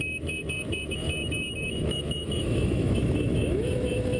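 Several motorcycle engines running at low speed in a riding group, heard from a helmet-mounted camera with a low wind rumble. About four seconds in, one engine's pitch rises and then holds. A rapid high beeping pulses in the background.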